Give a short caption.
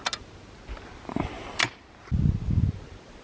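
A few sharp metallic clicks as a rifle cartridge is loaded into a break-action rifle and the action is handled.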